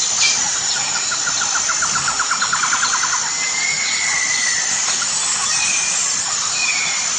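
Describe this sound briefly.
Birds chirping over a steady high insect buzz.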